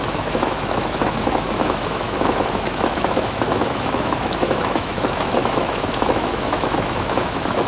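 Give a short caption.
Steady rain falling on wet brick pavers and garden leaves, with many individual drops ticking close by.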